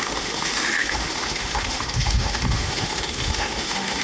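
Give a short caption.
Hose water running down a small homemade cleanup sluice lined with bristle matting.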